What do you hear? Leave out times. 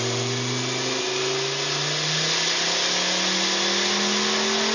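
Turbocharged VW 07K 2.5-litre inline five-cylinder on a chassis dyno making a full-throttle baseline pull.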